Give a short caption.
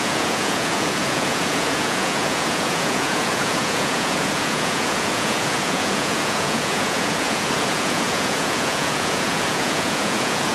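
Steady rush of a creek's water pouring over small cascades and rock ledges, an even hiss that does not change.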